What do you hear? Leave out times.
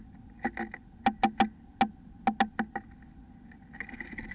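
A blue tit inside a wooden nest box, heard close up.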